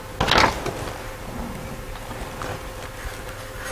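A single short bump or handling knock about half a second in while a jumper wire is soldered onto a transistor radio's circuit board, over a faint steady hum.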